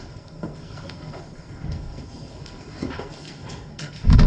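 Light scuffling and soft knocks, then one loud, short knock about four seconds in.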